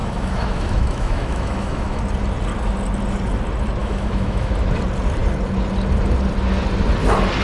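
A steady, low engine-like hum with an even rumble underneath, and a rush of hissing noise swelling near the end.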